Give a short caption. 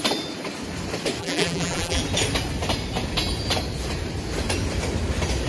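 Iowa Northern freight train rolling through a grade crossing, its cars' wheels clacking steadily over the rail joints and crossing. Heavy wind buffets the microphone in gusts.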